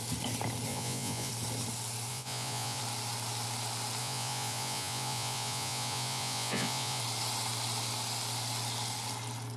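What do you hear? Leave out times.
Vegetables sizzling in hot oil in a stainless steel pot while being stirred with a silicone spatula, a steady hiss with scattered scrapes and knocks.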